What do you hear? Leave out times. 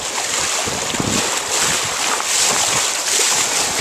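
Wind buffeting the microphone over the rush of water past a sailboat's hull while under sail, surging and easing unevenly.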